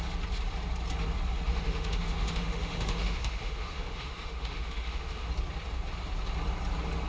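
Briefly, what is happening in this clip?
Engine and road rumble heard inside the cab of a moving old truck.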